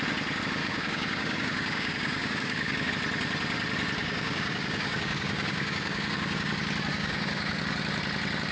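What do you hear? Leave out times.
1996 Honda Shadow ACE VT1100C1's V-twin engine running at a steady fast idle on the choke, as it does on a cold start.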